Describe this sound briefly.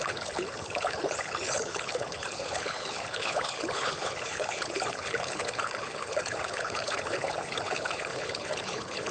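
Shallow river babbling over a stony riffle: a steady wash of trickling, bubbling water.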